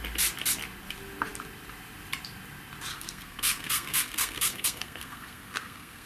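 Small spray bottle spritzing water onto card: a few sprays just after the start, then a quick run of about six sprays around the middle.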